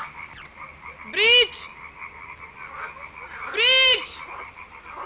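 Frogs croaking in a steady night chorus, with two loud, short squealing calls that rise and fall in pitch, about two and a half seconds apart.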